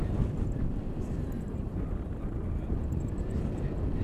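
Wind rushing over the microphone of a camera flying with a paraglider: a steady low rumble of buffeting air.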